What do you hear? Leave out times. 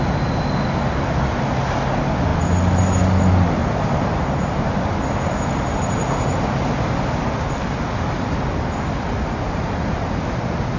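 Steady city road traffic noise: cars and a bus passing.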